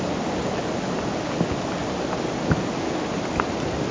A very faint rain was falling over the surface of the lake. The Zoom H4N Pro mic was held horizontally almost touching the water